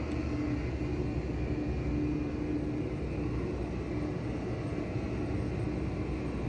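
Daikin air-conditioning unit running: an even rush of air from its fan with a steady low hum from the motor and compressor.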